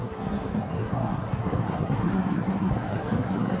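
Stadium crowd of football fans cheering steadily in the stands, celebrating a home goal.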